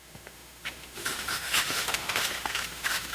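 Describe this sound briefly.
Rustling and crinkling handling noise as things are picked up off a wooden stage floor.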